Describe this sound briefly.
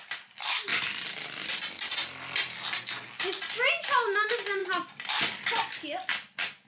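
Several Beyblade spinning tops clashing and skittering against each other in a plastic tray: a fast, irregular run of sharp clicks and knocks.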